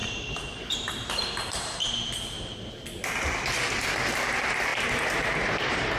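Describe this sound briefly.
Table tennis rally.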